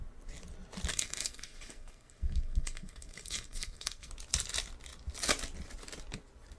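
Foil wrapper of a Panini Select baseball card pack being torn open and crinkled, in several short rips, with a soft thump partway through.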